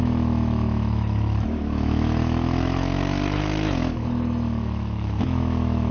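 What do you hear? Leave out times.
Honda Africa Twin CRF1100L's parallel-twin engine through its stock exhaust, heard onboard while riding: it revs up and shifts several times, the pitch climbing and dropping with each gear change.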